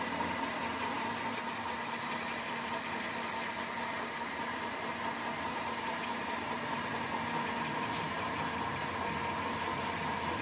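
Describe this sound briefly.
Metal lathe running steadily with its chuck spinning a steel coupling plate, a constant mechanical hum with a high steady whine.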